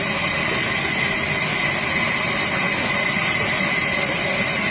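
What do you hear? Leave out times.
Large vertical band saw ripping a teak log lengthwise: a steady loud whine and hiss from the blade cutting through the wood.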